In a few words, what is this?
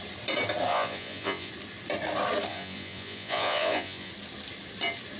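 stirring pan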